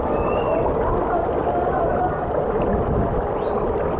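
Water rushing down a free-fall water slide, heard close from a camera riding the slide, with a steady low rumble.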